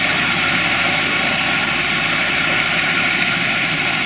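SAME Taurus 60 DT tractor's diesel engine running steadily as the tractor drives slowly away, growing slightly fainter.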